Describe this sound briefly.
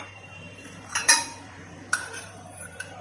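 Metal spoon clinking and scraping against stainless steel bowls while butter, garlic and chilli flakes are scooped out and mixed together. The clinks come irregularly.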